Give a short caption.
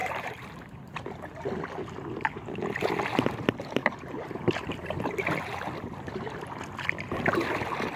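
Kayak paddle strokes dipping and splashing, with water lapping against the hull of an inflatable kayak in irregular splashes.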